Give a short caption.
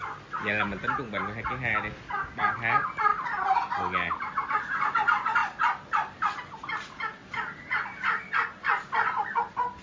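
A flock of young large-breed turkeys calling over one another in rapid, high chirps.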